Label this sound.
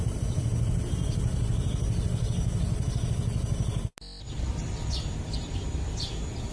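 bird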